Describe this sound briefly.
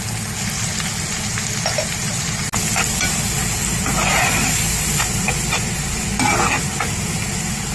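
Sliced onions and red peppers sizzling steadily in oil in a nonstick frying pan.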